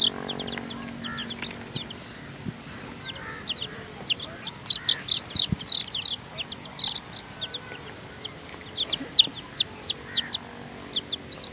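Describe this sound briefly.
Domestic chicks peeping: a continuous run of short, high-pitched cheeps, many in quick succession.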